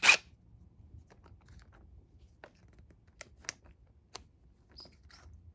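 Quick-release chuck of a DeWalt cordless impact driver, freshly reassembled, with a hex bit being pushed in: a few sharp metallic clicks right at the start, then faint scattered clicks as the collar and bit are worked by hand.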